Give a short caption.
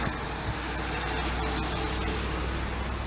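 Road traffic on a city street: a steady low rumble with a wash of passing cars.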